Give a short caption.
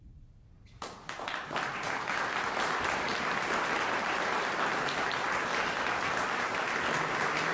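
Audience applause.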